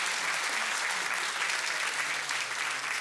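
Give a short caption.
Congregation applauding and cheering.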